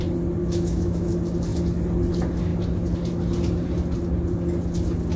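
Hand-pumped pressure sprayer spraying liquid onto a concrete floor and walls: a steady hiss of spray with irregular light spattering, over a steady low hum.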